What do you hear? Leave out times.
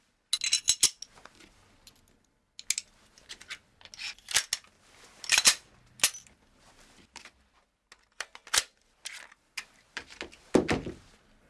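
A pistol being handled and checked: an irregular string of sharp metallic clicks and clacks.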